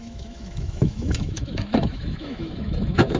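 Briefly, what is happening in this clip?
Water lapping with low wind noise on a small fishing boat.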